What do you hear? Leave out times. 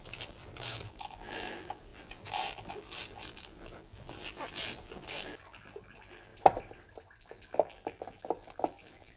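Plastic water pump housing being wrestled off a VW 2.0T engine by hand.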